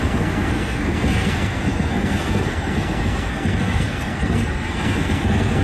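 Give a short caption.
Meitetsu electric train running along the line, heard from inside the driver's cab: a steady rumble of wheels on the rails and running gear.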